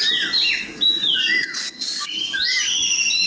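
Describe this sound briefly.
Dense birdsong: many small birds chirping and whistling at once, quick rising and falling notes overlapping without pause.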